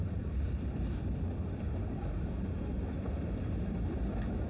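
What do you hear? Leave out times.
Freight cars (tank cars, boxcars and covered hoppers) rolling past close by: a steady, loud, low rumble of steel wheels on rail.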